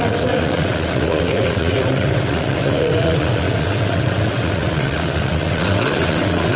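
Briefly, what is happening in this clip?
Demolition derby cars' engines idling and revving in the lineup, over a murmur of people's voices.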